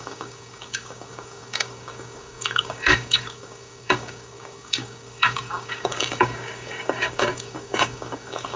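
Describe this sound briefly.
Close-miked chewing and mouth sounds of someone eating banana, with sharp clicks scattered irregularly through it. A faint steady hum runs underneath.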